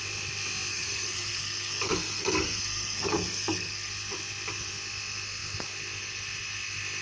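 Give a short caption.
Steady hiss from the stove under a hot iron tawa as a stuffed paratha cooks.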